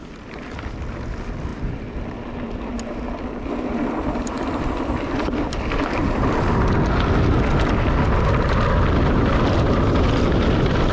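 Wind buffeting a GoPro's microphone along with the rumble of mountain bike tyres rolling over a dirt trail. It grows steadily louder over the first several seconds as the bike picks up speed, then holds, with a few sharp clicks along the way.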